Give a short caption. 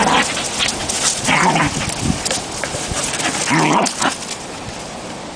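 Scottish terrier puppy playing with a basketball.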